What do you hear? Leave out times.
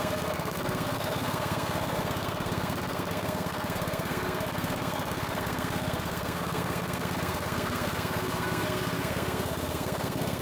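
Bolens 1050 garden tractor's engine running steadily.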